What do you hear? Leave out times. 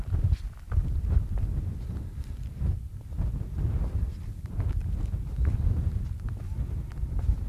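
Footsteps of a hiker climbing a rough stony and grassy fell path, under a gusting low rumble of wind on the microphone.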